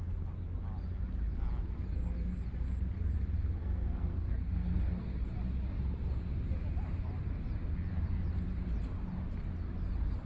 碧湖公園, Taipei City - Walking through the park
A lot of people walk along the lake, Frogs sound, Insects sound, Birdsong, Traffic Sound, Aircraft flying through
4 May, 11:25